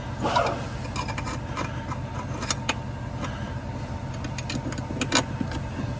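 Scattered light clicks and taps of a hand tool working a bolt on a car's under-dash fuse box, over a steady low hum. A man's wordless voice slides in near the end.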